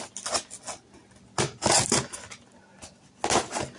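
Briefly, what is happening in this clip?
Hands handling a cardboard shipping box.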